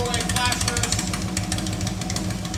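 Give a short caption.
Fuel-injected Twin Cam 88 V-twin engine of a 2000 Harley-Davidson Road King Classic idling steadily.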